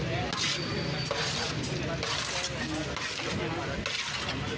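Wooden spatula stirring and scraping diced boneless chicken frying in a large steel pan, in repeated strokes roughly one a second over a steady sizzle.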